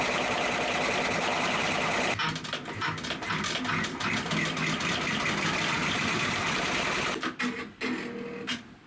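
Baby Lock Array six-needle embroidery machine stitching rapidly on a cap frame, a fast, even rattle of the needle. The sound changes abruptly about two seconds in, and for the last couple of seconds the stitching gives way to separate clicks with short pauses.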